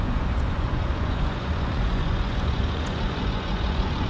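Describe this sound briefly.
Land Rover Discovery 3's 2.7-litre TDV6 V6 diesel engine idling steadily.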